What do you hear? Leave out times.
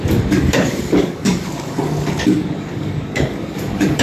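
Pouch packing machine running.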